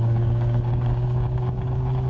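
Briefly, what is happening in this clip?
Kawasaki ZX-10R inline-four sportbike engine heard from the rider's seat over wind rush.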